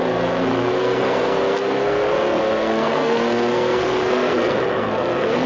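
Triumph Tiger 1200's three-cylinder engine pulling hard under acceleration, its pitch climbing in steps, with a brief dip near the end. Heavy wind rush over the bike-mounted microphone at speed.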